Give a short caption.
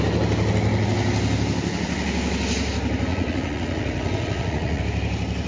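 Passenger train passing close by.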